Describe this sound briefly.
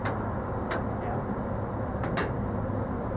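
Steady low rumble of thunderstorm weather, wind and distant thunder, with four short sharp ticks scattered through it.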